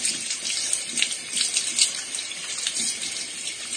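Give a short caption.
Water running from a wall tap with a flexible spout extension onto hands being rubbed and rinsed under the stream, with steady splashing.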